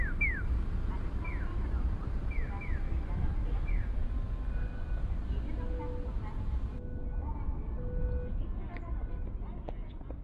yokohama, harbour park, traffic sign
Traffic on the street in the evening.
The bird like sound of two traffic signs followed by a warning sign. Unfortunately a windy day.
international city scapes - topographic field recordings and social ambiences